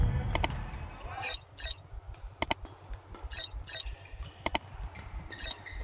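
Badminton rally: three sharp racket strikes on the shuttlecock, about two seconds apart. Between them come short high scuffs of players' shoes on the court mat.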